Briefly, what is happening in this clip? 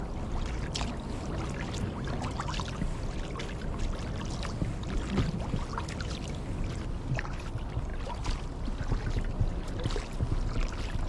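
Sea kayak paddling on calm water: the paddle dips and pulls.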